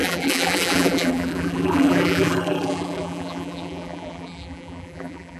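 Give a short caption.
A motor vehicle passing close by.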